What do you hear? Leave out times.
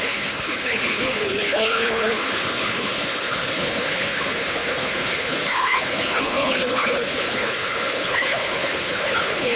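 Steady rush of running and splashing water in a waterpark pool, with voices calling and shouting over it now and then.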